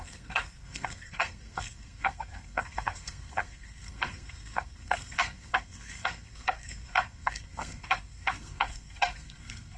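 Water buffalo grazing close by, tearing and cropping short grass: short sharp ripping sounds at an uneven rhythm, two or three a second.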